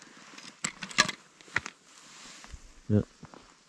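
Light clicks and rustles of fishing line being handled and pulled up by hand from an ice-fishing hole, with a brief grunt-like voice sound about three seconds in.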